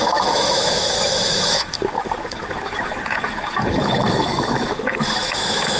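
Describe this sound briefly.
Scuba regulator breathing, heard underwater: a short hiss on each inhalation alternating with a burst of bubbling on each exhalation, about five breaths.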